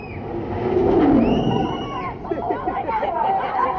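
Drop tower gondola plunging and braking with its riders aboard: a loud rushing sound swells about a second in and falls in pitch. Riders' screams and crowd voices run through it.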